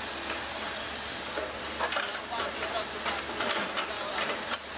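Hitachi hydraulic excavator's engine running steadily while its bucket digs into an earth bank. From about one and a half seconds in until near the end, soil and stones crackle, knock and crunch as the bucket scrapes them loose and fills.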